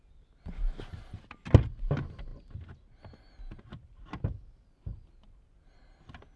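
Knocks and rustling from handling in a car's driver footwell, with a sharp knock about one and a half seconds in and a few lighter ones after it. Birds chirp faintly in the background.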